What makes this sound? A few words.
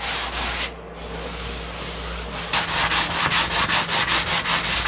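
sanding sponge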